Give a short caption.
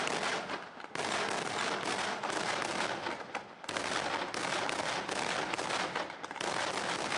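Fireworks going off in a dense, unbroken barrage of rapid bangs and crackling.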